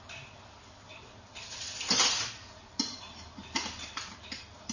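Kitchen clatter of a metal kettle and utensils: a louder, noisy clatter about one and a half seconds in, then a run of light clinks and knocks.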